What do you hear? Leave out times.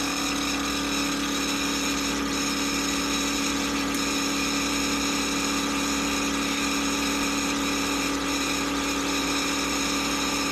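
Single-serve pod coffee maker pumping hot water into a bowl of instant ramen: a steady pump hum over water streaming into the bowl.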